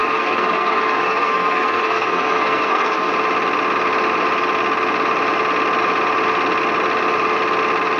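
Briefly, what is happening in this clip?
Film projector mechanism running steadily, with an even machine hum that does not change for the whole stretch.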